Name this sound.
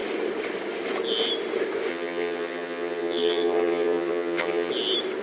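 animal chirp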